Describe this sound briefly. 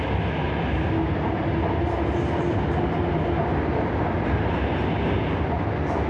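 São Paulo Metro Line 5 Frota P electric train pulling out of the station past the platform.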